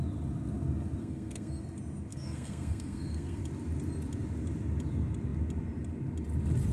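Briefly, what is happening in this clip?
Car driving on wet streets, heard from inside the cabin: a steady low rumble of engine and tyres on wet pavement.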